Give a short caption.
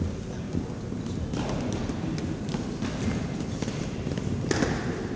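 Hard-soled shoes of a column of cadets stepping down stone stairs: a loose run of small clicking footfalls.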